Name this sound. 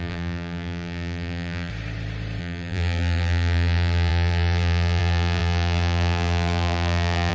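tractor engine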